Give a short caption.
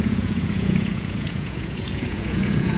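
A motor vehicle's engine running nearby: a steady low rumble.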